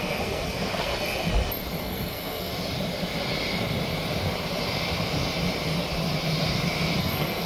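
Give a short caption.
Distant aircraft engines running steadily, a continuous drone with a high whine over it.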